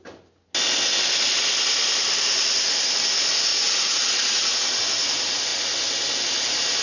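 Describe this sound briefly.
A few knocks and footsteps.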